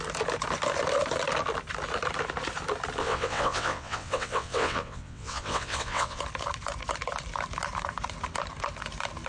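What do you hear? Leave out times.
Hand-washing of milk bottles and utensils.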